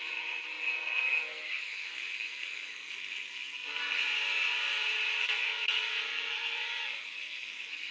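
Freight locomotive horn sounding for a grade crossing as a Canadian Pacific mixed freight passes: two long blasts of a several-note chord, the second longer.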